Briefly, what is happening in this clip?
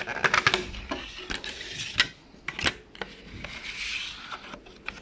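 A clear plastic CD jewel case being handled by hand: a series of sharp plastic clicks and rattles, with scratchy rustling from fingers on the case and its booklet between them.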